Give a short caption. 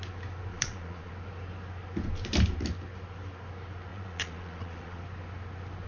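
Scattered light metal clicks and taps as a greased part is set into a Penn Clash 8000 spinning reel and a small screw is turned in with a mini screwdriver, over a faint steady low hum.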